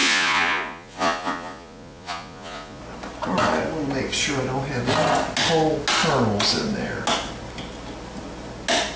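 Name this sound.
food processor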